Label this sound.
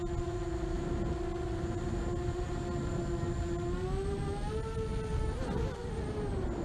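quadcopter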